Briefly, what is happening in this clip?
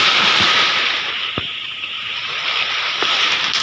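Durian tree leaves and twigs rustling and brushing together.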